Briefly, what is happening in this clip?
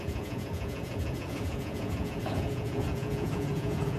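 Workshop air compressor running steadily, a mechanical hum with an even, fast pulsing beat, while it supplies air to inflate a motorcycle tyre.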